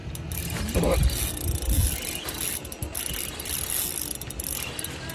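Fishing reel clicking and whirring as a fish pulls against a bent rod, with two low thumps about one and two seconds in.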